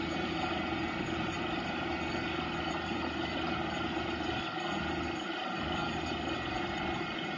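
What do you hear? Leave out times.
Truck-mounted borewell drilling rig running steadily at the wellhead, with water and crushed-rock cuttings blown up out of the borehole and gushing out under the discharge hood in a continuous spray: the bore has struck water.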